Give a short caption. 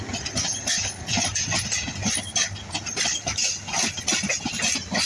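Intercity passenger coaches rolling past on curved track, their wheels clattering over rail joints and points in an uneven stream of clicks and knocks over a low rumble.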